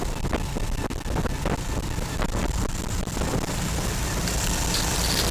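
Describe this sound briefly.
Homemade snowmobile powered by a Sharmax 18 hp single-cylinder four-stroke engine (from a walk-behind tractor) running under load as it drives through deep snow, with wind noise on the microphone over it.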